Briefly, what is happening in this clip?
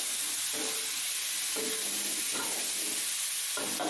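Red chili spice sauce sizzling in a metal wok, with a steady hiss throughout.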